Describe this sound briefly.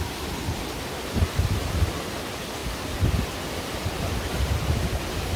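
Miin Falls, a waterfall about 50 m high, plunging onto rock close by: a steady, very loud rush of water. Irregular low buffeting bumps sit under the rush.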